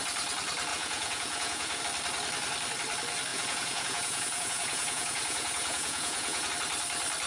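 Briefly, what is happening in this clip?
Single-cylinder stationary diesel engine running steadily, driving a sawmill's circular saw as waru logs are fed through and cut.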